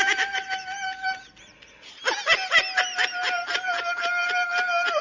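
Husky-type dog howling on one held note, the howl chopped into rapid pulses as a hand works its muzzle. The howl breaks off about one and a half seconds in, then starts again at the same pitch about two seconds in.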